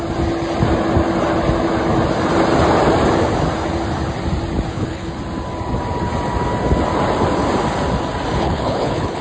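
Surf washing through shallow water with wind buffeting the microphone. A steady tone runs underneath and moves to a higher pitch about halfway through.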